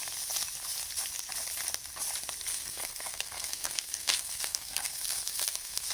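Vegetables sizzling and crackling in an aluminium tray over a charcoal shichirin, a steady hiss with many small pops. They are frying without oil and beginning to scorch.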